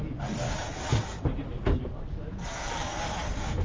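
Fishing reel ratcheting as line is played on a hooked fish, over a low rumble and two spells of hiss, with one sharp knock just before the middle.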